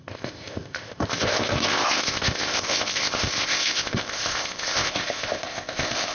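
Plastic shrink-wrap crinkling and tearing as a sealed Panini Contenders mega box of trading cards is unwrapped by hand. A short crackle at the start, then dense irregular crackling from about a second in.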